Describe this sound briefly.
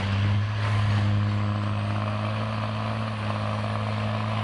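Diesel engine of a Kenworth semi tractor running at low, steady revs as the truck creeps along.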